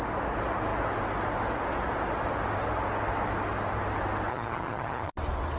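Steady outdoor background noise with a low hum underneath, with no distinct events. It drops out for an instant near the end, then carries on unchanged.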